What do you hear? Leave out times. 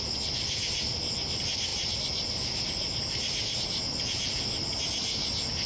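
Nighttime chorus of crickets and other singing insects.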